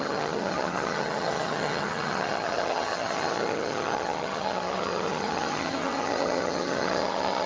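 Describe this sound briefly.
Motoyama high-pressure washer (rated to 135 bar) running under load: a steady electric motor-pump hum with a hiss of the water jet spraying. It starts suddenly and holds steady throughout.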